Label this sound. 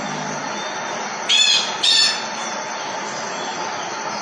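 animal calls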